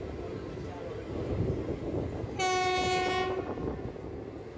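Passenger train running along the track, a steady rumble and rattle heard from the open coach doorway. About halfway through, a locomotive horn sounds once, one steady high note lasting about a second.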